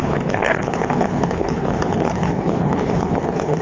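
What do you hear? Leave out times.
Small car driving, heard from inside the cabin: the engine hums steadily while the tyres give a dense crackling road noise. The engine note shifts pitch a couple of times.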